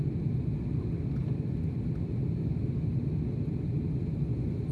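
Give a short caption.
Steady cabin noise of a jet airliner climbing after takeoff: the low, even rumble of the wing-mounted engines and the airflow, heard inside the cabin from a seat over the wing.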